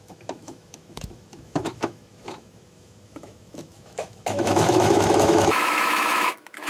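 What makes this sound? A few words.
sewing machine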